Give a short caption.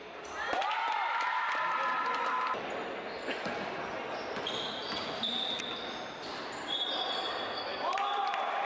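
Basketball game in a large gym hall: a ball bouncing on the hardwood court, with voices echoing in the hall.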